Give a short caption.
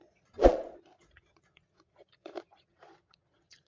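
Close chewing and crunching of people eating curd rice by hand with raw onion and green chilli: many small crunches and mouth sounds.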